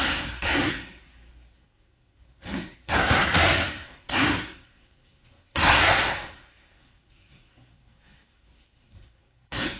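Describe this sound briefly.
Punches and knees landing on Thai pads, each with a sharp, forceful exhaled breath from the striker. They come in quick groups of two to four strikes, with short pauses between the combinations.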